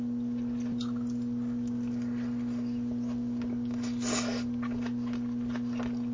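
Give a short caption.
A steady held humming tone throughout.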